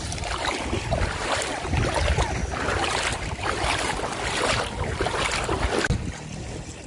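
Shallow sea water splashing around wading legs, with wind on the microphone. The splashing is uneven and choppy, and it drops off sharply about two-thirds of the way through.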